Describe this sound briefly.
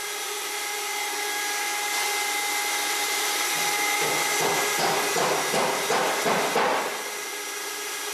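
Acore VTP vacuum transformer oil purifier running, its vacuum pump and oil pump giving a steady whine with several tones over a hiss.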